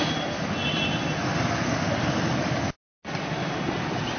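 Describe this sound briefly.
A bus driving slowly through shallow floodwater: its engine running steadily with water washing around the tyres.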